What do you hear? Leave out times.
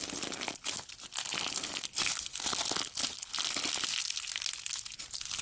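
Clear slime packed with small beads being squeezed, pressed and stretched by hand, giving dense crunchy crackling and popping that swells with each squeeze.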